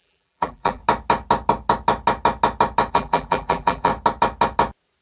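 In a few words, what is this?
hammer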